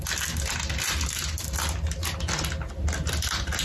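A small foil candy wrapper crinkling as it is torn open by hand, a run of irregular crackles.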